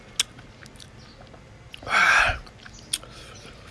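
Mouth noises from a man chewing: wet clicks and lip smacks, and one short, loud, noisy breath about two seconds in.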